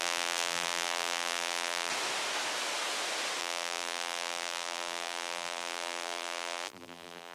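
Wind rushing through tree foliage: a steady hiss that eases slightly, then cuts off abruptly about six and a half seconds in to a much quieter background.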